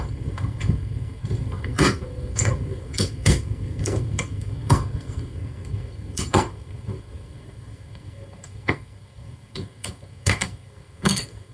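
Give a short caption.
Irregular small metallic clicks and ticks of a hook pick working the pins of a pin-tumbler challenge lock, with a bent Allen key held in the keyway as the tension wrench. The clicks come unevenly, some sharp and loud, with quieter stretches in between.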